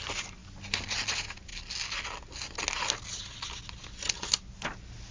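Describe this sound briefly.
Scissors cutting a small circle out of a sheet of paper: irregular short snips mixed with paper rustling as the sheet is turned.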